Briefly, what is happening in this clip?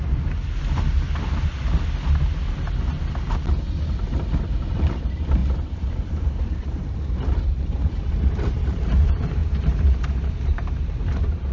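Suzuki Jimny on the move, a steady low rumble of engine and road noise with scattered creaks and knocks from the body.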